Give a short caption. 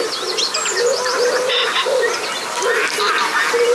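Canada and greylag geese honking.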